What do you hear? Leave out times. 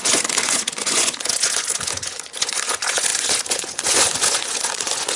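Clear plastic wrapping crinkling as it is worked off a large megaminx puzzle.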